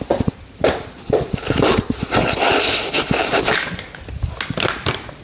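Footsteps across a tiled floor and handling noise close to a phone, with scattered light knocks and a stretch of rustling.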